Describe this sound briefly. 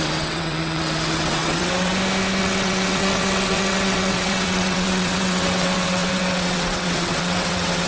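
Skywalker X5 flying wing's electric motor and propeller running, heard from its onboard camera over a constant rush of airflow.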